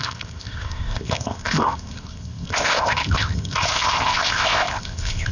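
Water splashing and trickling as a carp is released back into the river, in several irregular splashes, the biggest about three seconds in.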